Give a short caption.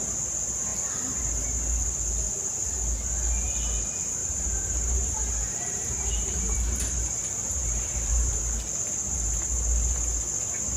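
Insects chirring in a steady high-pitched drone.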